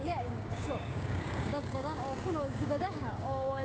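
People's voices, with a voice holding a note near the end, over a steady low rumble.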